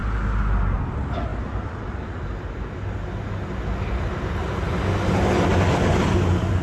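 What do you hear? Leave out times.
Outdoor vehicle noise.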